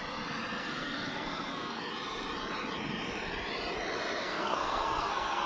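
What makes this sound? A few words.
blowtorch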